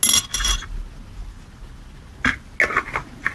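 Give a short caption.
A thin metal stirring stick clicking and scraping against a small jar of silver acrylic paint and a cup of black-tinted epoxy resin.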